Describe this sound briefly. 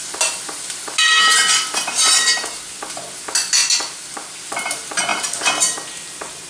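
A slotted metal spatula scrapes and clinks against a nonstick pot and a steel bowl as fried paneer cubes are lifted out of shallow oil, over a light sizzle of hot oil. Frequent irregular clinks, some ringing briefly.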